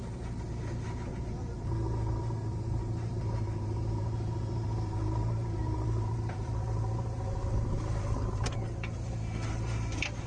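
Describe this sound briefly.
JCB 3DX backhoe loader's diesel engine running steadily under hydraulic load as the backhoe digs and dumps soil, its note shifting slightly now and then. Occasional short knocks of the bucket and falling clods of earth.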